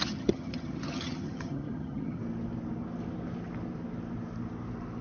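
Steady low hum of a running engine, with one sharp click about half a second in.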